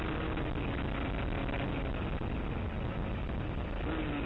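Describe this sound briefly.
Aprilia SX125's two-stroke single-cylinder engine recorded on board while riding, pulling up through the gears. The engine note climbs and drops back at each shift, holds fairly steady.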